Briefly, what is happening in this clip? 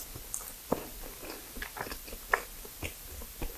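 A person chewing and biting into baked desserts, with many short, irregular crunches and mouth clicks.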